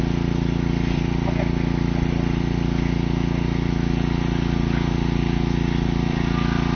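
Small engine of a hydraulic rescue-tool power unit running steadily at a constant speed, an even low drone, with one sharp click near the end.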